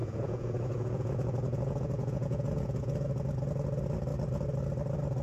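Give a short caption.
Racing boat engine heard from on board.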